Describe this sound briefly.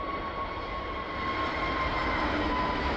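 Airbus A320 jet engines at takeoff power as the airliner rolls down the runway, lifts off and climbs past.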